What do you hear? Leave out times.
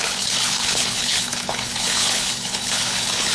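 Spare ribs searing in a hot stainless-steel pan of oil, a steady sizzle with scattered small crackles. A steady low hum runs underneath.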